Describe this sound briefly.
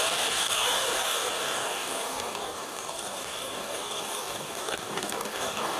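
KATO N-gauge model train rolling along its track, heard from a camera riding on a wagon: a steady rushing hum of wheels and motor with occasional sharp clicks as the wheels cross rail joints and points.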